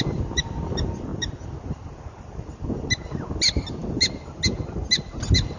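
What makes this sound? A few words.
prairie dog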